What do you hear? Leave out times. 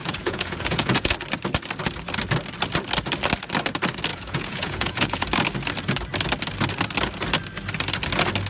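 Hailstones about an inch across pelting a car's roof and windshield, heard from inside the cabin: a loud, dense, unbroken clatter of hits.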